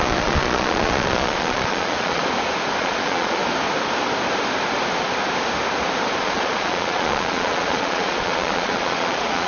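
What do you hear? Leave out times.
Steady rush of a clear river flowing over rocks and boulders.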